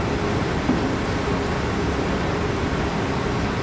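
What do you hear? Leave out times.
Steady ventilation noise: an even rush with a faint low hum, broken only by a few faint ticks.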